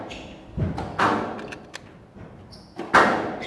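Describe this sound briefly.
Squash rally.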